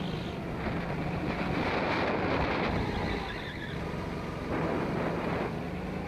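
Go-kart engine running under way, with wind buffeting the microphone. About two seconds in a louder rush of noise lasts roughly a second.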